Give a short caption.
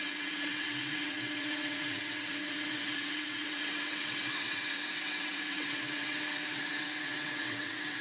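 MultiCam 1000 series CNC router with its 4 HP Perske spindle running and cutting through sheet material: a loud, steady, unchanging whine and hiss of the spindle and bit at speed.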